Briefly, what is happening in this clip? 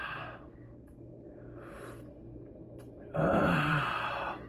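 A man drinking long from a bottle, with faint gulps over a steady low hum.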